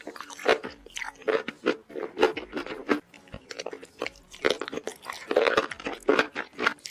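Close-miked eating of spicy sauced enoki mushrooms: slurping and chewing, with quick wet mouth clicks and smacks in irregular succession.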